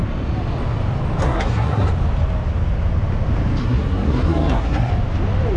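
Steady engine and road rumble heard from a vehicle moving through city traffic, with faint voices partway through.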